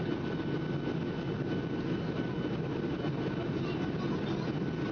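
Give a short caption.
Steady cabin noise inside a Boeing 737 airliner in flight: a constant rush of jet engine and airflow noise.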